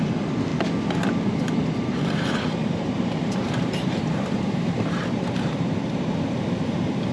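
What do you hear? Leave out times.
Airliner cabin noise in flight: a steady low rush of engines and airflow.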